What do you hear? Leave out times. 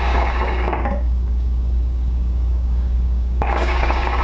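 Water in a KM Mini Beast hookah's base bubbling as it is drawn through the hose.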